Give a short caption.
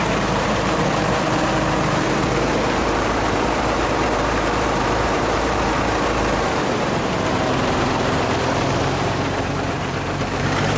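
Caterpillar D8 crawler tractor's engine running steadily.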